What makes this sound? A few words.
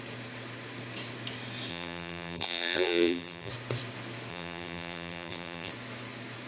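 cough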